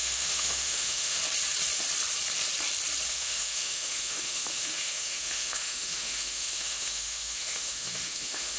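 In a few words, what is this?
frying food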